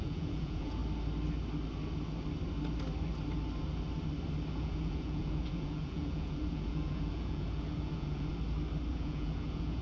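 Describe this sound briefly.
Steady low rumble and hum inside the cabin of a Boeing 777-300 airliner on the ground just after landing, from its idling engines and the cabin air system, with a few faint clicks.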